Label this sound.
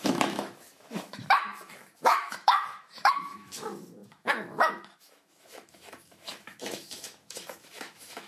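dog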